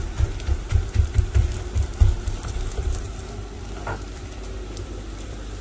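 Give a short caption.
Fingers patting and pressing a semolina harcha in a frying pan to shape it.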